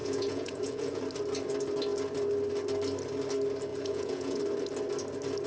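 Ambient drone soundscape: several steady, held tones with a scattering of irregular high clicks and crackles over them, like trickling or dripping.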